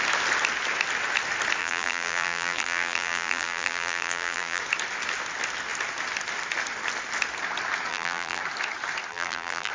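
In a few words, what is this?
applause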